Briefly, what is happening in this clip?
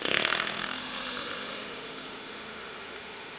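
City traffic pulling away from a junction.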